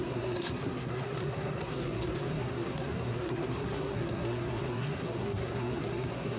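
Sparse light metallic clicks and ticks of a screwdriver working a small screw and a metal servo bracket plate being handled, over a steady background hum.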